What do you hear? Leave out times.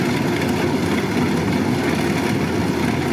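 Kubota DC-105X combine harvester running close by, its diesel engine and machinery making a steady, dense mechanical noise.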